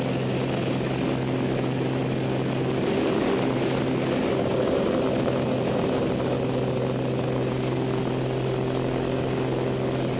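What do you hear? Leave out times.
Pitts biplane's piston engine and propeller heard from inside the cockpit, running steadily at high power.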